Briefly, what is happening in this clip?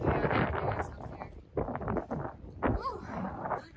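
Strong gusty wind buffeting the microphone, coming in loud surges of rumbling noise.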